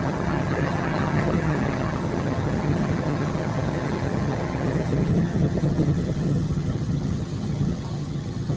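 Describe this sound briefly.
Diesel-electric multiple unit (DEMU) passenger train running, heard from its open doorway: a steady rumble of the train on the rails.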